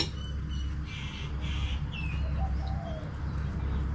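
Birds calling: a few short chirps and a brief low call that rises and falls. There is also a sharp click about a fifth of a second in, the loudest thing here, over a steady low hum.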